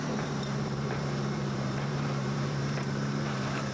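An engine running at a steady speed, a low even hum with no change in pitch.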